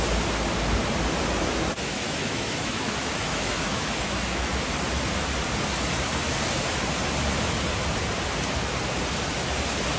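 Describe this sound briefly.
Steady hiss of heavy rain, with a Metro de Santiago AS-02 train running on the wet track.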